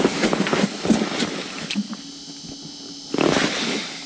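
Clothing rustle and handling noise from an angler moving in his winter suit and picking up an ice-fishing rod, with one sharp knock about half a second in and a short rustle past the middle.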